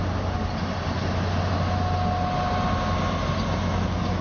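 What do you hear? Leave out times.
A diesel locomotive's air horn sounds three long blasts.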